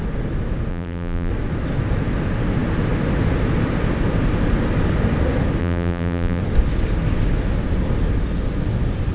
09:55 Berlin Bürknerstr., backyard window - Hinterhof / backyard ambience
Berlin, Germany